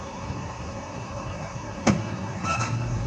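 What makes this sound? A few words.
ambient noise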